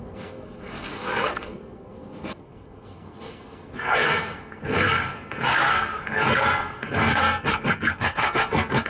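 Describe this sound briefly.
Round file rasping back and forth across the steel head of a ball-peen hammer held in a vise. A few slow strokes give way to fast, even strokes.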